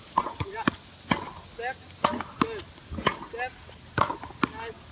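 A tennis ball being struck by rackets and bouncing on a court, sharp pops about twice a second, with short squeaks in between.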